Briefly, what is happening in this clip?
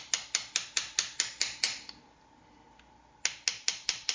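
Small hammer tapping a hand engraving chisel as it cuts a scroll into metal.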